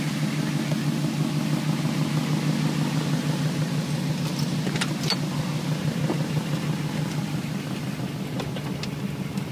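1955 Ford Crown Victoria's engine idling steadily, with a single sharp click about five seconds in.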